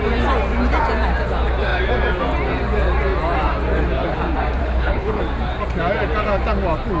Zhongshan S. Rd., Taipei City - Protest
Sunflower Movement, More than fifty thousand people attended, All the streets are packed with people nearby
Taipei City, Taiwan, 30 March 2014